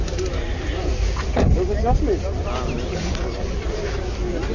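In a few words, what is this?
car door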